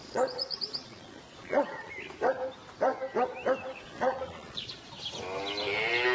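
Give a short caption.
Farmyard sounds.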